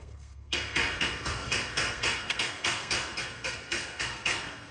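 Steel chipping hammer striking a fresh stick weld on a steel pipe frame to knock off the slag. It makes a quick run of sharp metallic taps, about four a second, starting under a second in and stopping shortly before the end.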